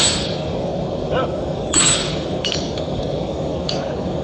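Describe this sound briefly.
Hammer blows on a handled fuller set on a red-hot axe head on an anvil, spreading the cheeks of the eye.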